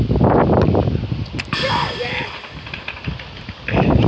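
Children's voices outdoors, then a sharp knock about one and a half seconds in, followed by a short hiss. After that it is quieter.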